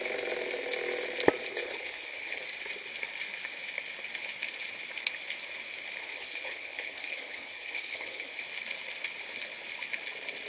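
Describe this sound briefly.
Steady underwater crackling hiss on the reef.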